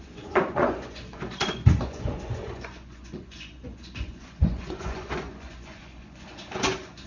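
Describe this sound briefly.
Snow crab legs being handled and set down in a disposable aluminium foil pan: scattered sharp knocks and crinkles of the thin foil.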